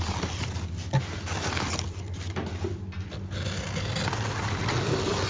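Crumpled newspaper packing rustling and crinkling in uneven bursts as a hand digs through it in a styrofoam-lined shipping box, over a low steady hum.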